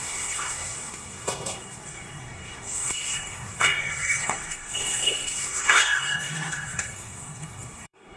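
Water that has just gone into the hot oil and spiced vegetables sizzles and fades away. A steel spatula scrapes and clinks against the metal wok several times as the vegetables are stirred into the broth, each clink ringing briefly.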